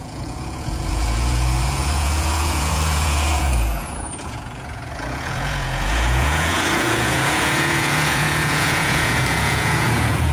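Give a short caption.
SUV engines revving hard in several long surges with short lulls between, wheels spinning and churning through mud, as one vehicle pulls another stuck one out of the mud on a recovery strap.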